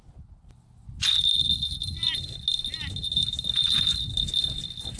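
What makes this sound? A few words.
wind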